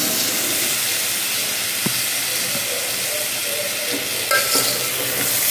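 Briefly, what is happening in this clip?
Dal and rice sizzling as they are roasted in spiced oil in an aluminium pressure cooker, with a steel spoon scraping and clicking against the pot as it is stirred.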